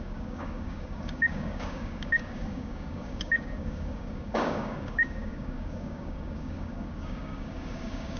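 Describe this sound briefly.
ATM beeping to confirm button presses: six short single-pitch beeps at uneven intervals over a steady low background hum.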